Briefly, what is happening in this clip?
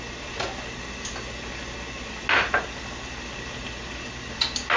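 Ceramic bowls being set down on a kitchen counter and chopsticks clinking against a bowl.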